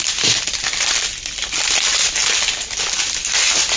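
Clear plastic packets of diamond-painting drills crinkling and crackling as they are handled and pulled apart by hand, an irregular run of small crackles.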